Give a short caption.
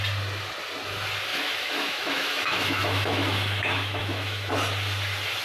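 Steel spatula stirring spice powders and masala paste in hot oil in a kadhai: steady sizzling with frequent clicks and scrapes of the spatula against the pan.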